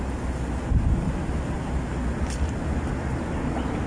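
Wind buffeting the camera's microphone: a steady low rumble with a stronger gust about a second in.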